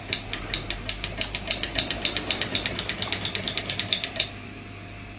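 Tarot Stirling engine driving a wooden model baker fan through a belt, its mechanism ticking faintly and rhythmically at about eight or nine clicks a second. The ticking fades out about four seconds in.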